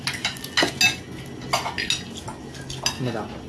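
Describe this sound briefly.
Spoons and forks clinking and scraping against plates and bowls while people eat, a scatter of short, sharp clinks at irregular moments.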